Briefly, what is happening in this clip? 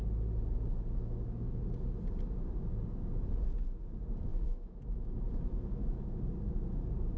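2015 Audi TT's 2.0 TFSI turbocharged four-cylinder engine and road rumble heard from inside the cabin while driving.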